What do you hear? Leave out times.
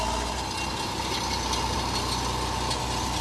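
Diesel engine of heavy machinery running steadily.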